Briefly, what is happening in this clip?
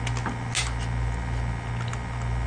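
Scattered light clicks and taps of clear acrylic case panels being handled and fitted around an Orange Pi PC board.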